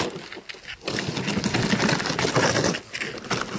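Loose gravel crunching and scraping in quick, irregular bursts, with a short lull about a second in.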